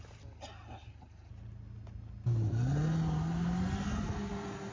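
Maruti Gypsy off-roader's engine running low and steady, then about two and a half seconds in it suddenly gets much louder and revs up, its pitch climbing steadily as the vehicle accelerates.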